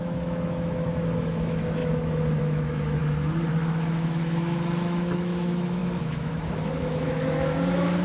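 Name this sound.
car engine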